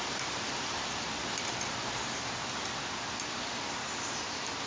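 Steady hiss of outdoor background noise, with a few faint, scattered clicks.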